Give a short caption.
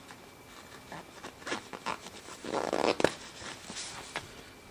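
Zipper on a fabric pet-stairs cover being pulled closed in short tugs, with the cloth rustling as it is handled.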